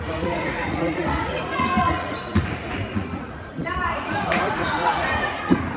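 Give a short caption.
Basketball dribbling on a hardwood gym floor during a game, with voices from the crowd and benches echoing in the large gym.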